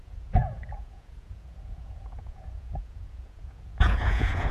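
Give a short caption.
Underwater sound picked up by a submerged camera.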